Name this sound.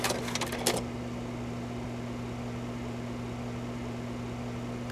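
clatter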